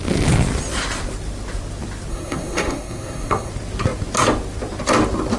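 Magnetic-tip screwdriver turning a screw into a graphics card's metal bracket on a PC case: light ticks and scrapes of metal on metal, with a couple of sharper clicks near the end.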